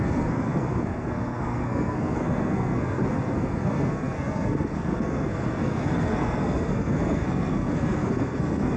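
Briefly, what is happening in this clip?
Car driving at speed: a steady rush of wind buffeting the microphone, mixed with tyre and road noise, picked up by a camera mounted on the car's bonnet.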